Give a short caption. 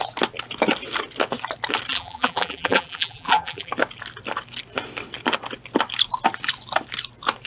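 Close-miked chewing of raw spoon worm (gaebul): a dense run of wet, crunchy clicks and squelches as the firm, rubbery flesh is bitten and chewed.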